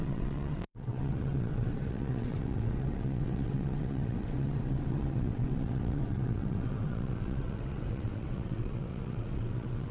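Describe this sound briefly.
Steady engine and road noise of a car driving, heard from inside the car.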